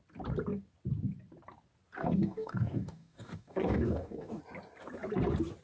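Irregular short bursts of rustling and knocking as a large zander is worked out of a mesh landing net and lifted on a boat's deck.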